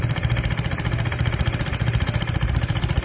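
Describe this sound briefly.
Small vintage tractor's engine running steadily while pulling a two-furrow plough, growing gradually louder as it comes closer.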